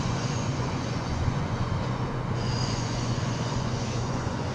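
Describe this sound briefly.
Double-stack container freight train rolling past: a steady rumble and clatter of steel wheels on the rails, with a high-pitched wheel squeal on the curve coming and going several times.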